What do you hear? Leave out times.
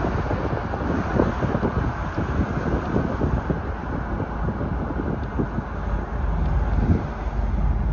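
A 1998 Bentley Azure convertible on the move.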